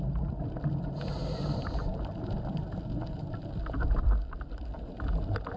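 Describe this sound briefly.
Scuba diver breathing through a regulator, heard underwater.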